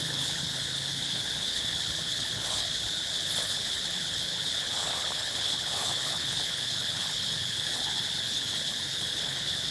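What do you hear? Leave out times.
Steady chorus of insects, a constant high-pitched shrill drone, with a few faint clicks.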